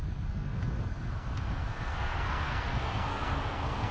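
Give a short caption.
Wind rumbling on a bicycle-mounted action camera's microphone while riding, with a car passing.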